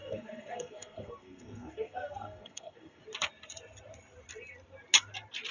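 Clear plastic protective film being handled over a phone's glass back: a scatter of faint sharp clicks and crackles, the loudest a little after four and a half seconds in, over a low steady hum.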